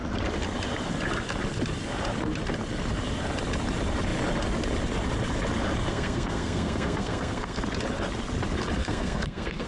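Trek Fuel EX 7 full-suspension mountain bike riding over a dirt forest trail: a steady rumble of knobby tyres on the ground with frequent clicks and rattles from the bike. A sharp knock comes near the end.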